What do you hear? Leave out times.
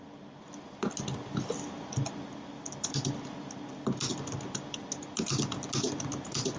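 Keystrokes on a computer keyboard, typed in irregular bursts of clicks with short pauses between them.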